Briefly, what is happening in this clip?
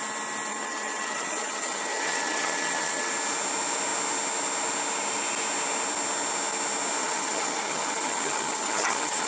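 Automatic CNC key-cutting machine running, its two cutter spindles milling key blanks: a loud, steady high whine mixed with cutting noise.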